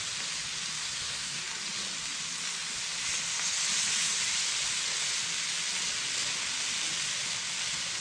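Marinated chicken wings sizzling on a hot grill over fire-pit coals: a steady hiss that swells louder about three and a half seconds in, as another wing is laid on the grill.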